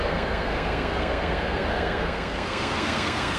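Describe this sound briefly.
Diesel tanker truck's engine and delivery pump running steadily while fuel is pumped through the hose into a yacht's tank.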